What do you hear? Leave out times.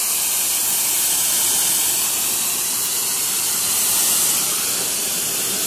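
Ryobi 1900 PSI electric pressure washer's water jet hissing steadily as it rinses a car's rear bumper and splashes onto wet pavement.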